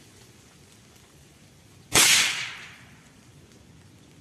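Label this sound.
shotgun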